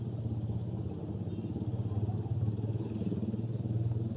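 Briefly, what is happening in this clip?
An engine running steadily.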